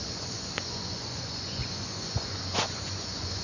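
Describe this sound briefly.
Steady, high-pitched chirring of insects in the background.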